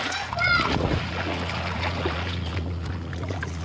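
Splash of a child jumping into a swimming pool right beside the camera, followed by steady water churning and sloshing as the disturbed water settles.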